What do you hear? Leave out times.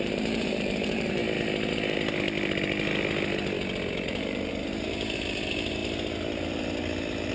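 Two-stroke chainsaw running steadily.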